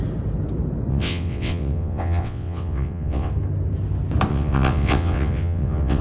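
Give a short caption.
Brake pipes being clipped back onto a front coilover strut by hand: scattered small clicks and taps of the metal clips and lines, about half a dozen, over a steady low hum.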